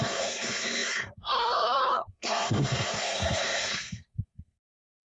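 A woman blowing hard into the microphone in three long, breathy puffs, the last fading out about four seconds in. It is a huff-and-puff imitation of a wolf blowing a house down.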